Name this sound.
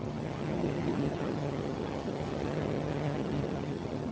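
ocean waves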